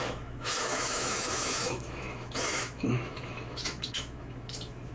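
A person slurping Buldak spicy stir-fried noodles: one long slurp lasting about a second, then a shorter slurp, followed by a few small mouth clicks of chewing.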